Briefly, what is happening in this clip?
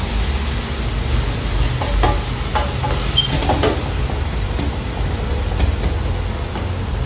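Food sizzling steadily in a pan.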